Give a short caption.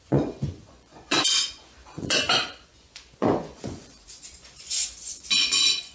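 Plates and cutlery clinking and knocking on a set dining table as roast chicken is served onto plates.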